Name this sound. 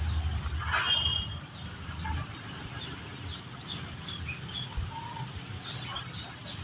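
bird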